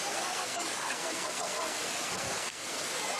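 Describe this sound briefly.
Waterfall pouring into a rock pool: a steady, loud rush of falling water.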